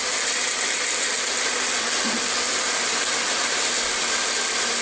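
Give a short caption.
Single-serve blender motor running steadily, blending a shake of milk, banana and ice cubes.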